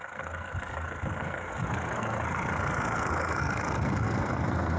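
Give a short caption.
A vehicle driving past close by.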